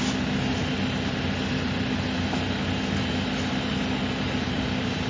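JCB Loadall telehandler's diesel engine running steadily with an even low drone.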